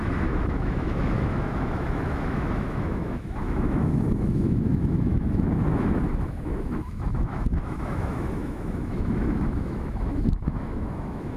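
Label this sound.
wind noise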